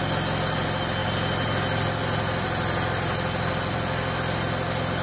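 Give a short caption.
Homemade bandsaw mill, built from golf cart parts, running steadily under load as its band blade cuts lengthwise through a cedar log: an even engine drone with blade and cutting noise, with no pauses.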